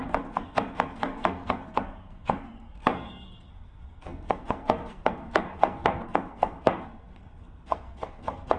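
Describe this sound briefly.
Chef's knife rapidly chopping cabbage on a plastic cutting board.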